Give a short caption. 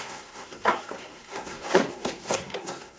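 Extrema Ratio Task C knife's serrated edge sawing through thick corrugated cardboard: irregular back-and-forth rasping strokes of the blade through the board.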